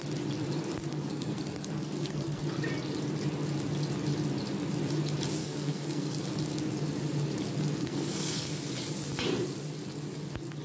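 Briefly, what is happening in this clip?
Stir-frying in a wok.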